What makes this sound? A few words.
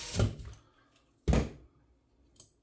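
electric screwdriver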